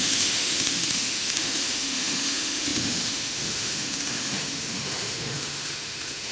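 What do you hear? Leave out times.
N-gauge model train running on track, a ten-car Tokyu 5000 series.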